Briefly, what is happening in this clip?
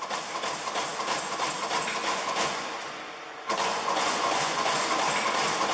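LVD Delta 1250 LB CNC turret punch press punching sheet metal.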